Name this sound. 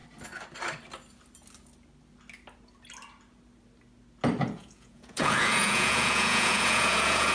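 food processor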